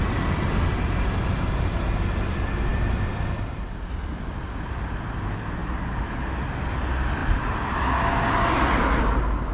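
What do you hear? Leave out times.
Street traffic: a low engine rumble throughout.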